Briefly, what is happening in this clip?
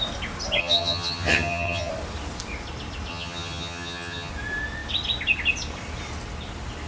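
Birds chirping throughout, with short calls and quick trills, some lower warbled phrases, and a few sharp clicks over a steady low background hum.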